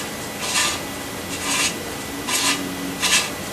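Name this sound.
hand tool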